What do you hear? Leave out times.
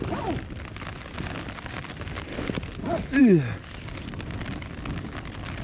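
Heavy storm rain, a dense steady hiss, pelting down outside an open tent door and on the tent's fabric.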